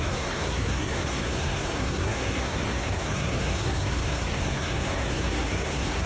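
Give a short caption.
Steady, even hiss of noise that does not change throughout, with no distinct sounds standing out.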